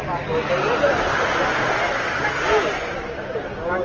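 Beach ambience: people talking in the background over the steady low hum of an idling motorboat engine, with the wash of small waves swelling in the middle.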